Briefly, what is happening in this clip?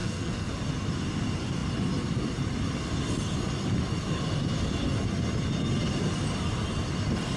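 Wind buffeting the microphone: a steady, gusty rumble.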